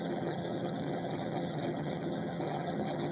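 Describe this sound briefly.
Steady, unchanging mechanical hum with one constant tone in it, such as a small motor running.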